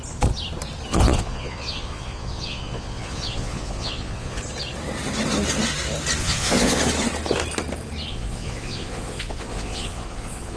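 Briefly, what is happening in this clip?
Birds chirping repeatedly over outdoor background noise.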